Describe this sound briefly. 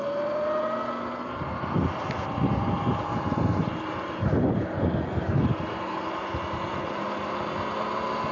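Sur-Ron electric dirt bike riding, its electric motor whining in tones that rise and fall with speed, over steady tyre and wind noise.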